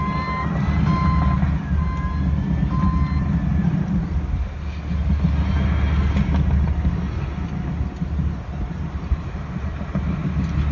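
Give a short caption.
Distant heavy diesel earthmoving machines, a Cat D6 bulldozer among them, running steadily with a low drone.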